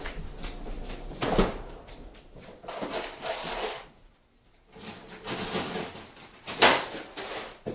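Off-camera rummaging: irregular knocks and rustling of someone fetching things from a drawer or cupboard, with a sharp knock near the end.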